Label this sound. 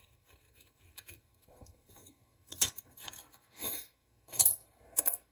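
trap parts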